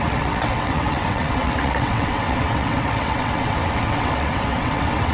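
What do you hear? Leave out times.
Vegetables stir-frying in a nonstick skillet: a steady rushing noise, with a few light clicks of the spatula against the pan.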